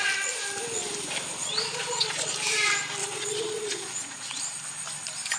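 Dog growling low and steadily for about five seconds while it eats from a metal tray, with a few faint chewing clicks.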